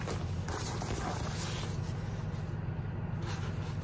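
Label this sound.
plastic bag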